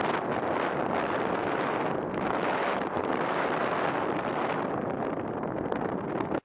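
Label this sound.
wind noise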